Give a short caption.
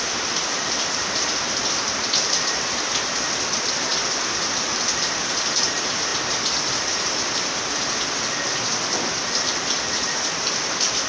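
Steady rainfall: a dense, even hiss with frequent individual drops ticking sharply now and then.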